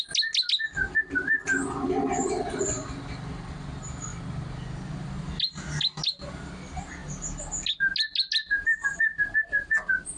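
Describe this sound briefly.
Caged ciblek (a prinia) singing.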